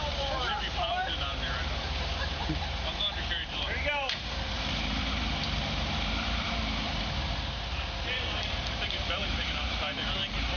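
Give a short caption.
Off-road Jeep engine running steadily, with onlookers' voices talking over it.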